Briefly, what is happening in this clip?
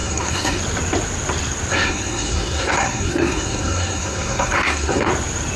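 RCA plugs being pushed onto the input jacks of an amplifier's back panel: a series of small clicks and scrapes.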